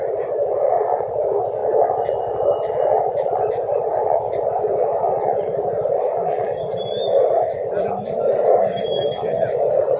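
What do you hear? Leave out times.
A continuous droning noise that villagers cannot explain and say comes from the ground, steady throughout with faint high chirps above it.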